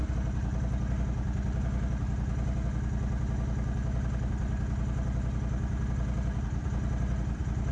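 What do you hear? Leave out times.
Honda Rebel 1100 DCT's parallel-twin engine idling steadily in neutral, just started, while its dual-clutch transmission relearns after a reset.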